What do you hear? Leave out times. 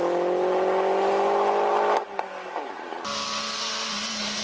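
Rally cars racing on a tarmac stage, one after another in short clips. Each engine revs up through the gears and drops back as the driver lifts off for a corner. One of the cars is a Peugeot 106.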